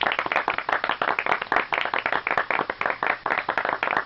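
Applause from a small group: many hand claps, distinct and overlapping, starting abruptly.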